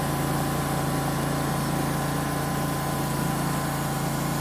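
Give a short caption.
Homemade bandsaw sawmill running through a butternut log: its air-cooled engine holds a steady note under load while the band blade whines and rasps through the wood.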